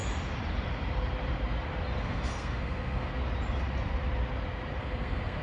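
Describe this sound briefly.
An LNER Azuma (Class 800) train approaching in the distance: a steady low rumble with a faint hum.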